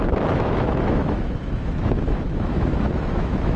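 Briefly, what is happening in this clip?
Steady wind noise buffeting the microphone of a camera riding on a moving motorcycle, with the motorcycle's running engine underneath.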